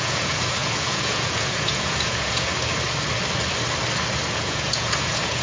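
Julienned carrots, onions and peppers simmering in sweet-and-sour vinegar sauce in a wok, a steady sizzling hiss. A few light clicks of a wooden spoon against the pan come near the end as it is stirred.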